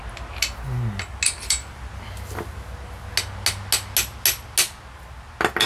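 Hammer blows on steel driving a new kingpin bush into a Citroën 2CV front hub. There are a few single sharp knocks at first, then a quick run of about six strikes, and two more close together near the end.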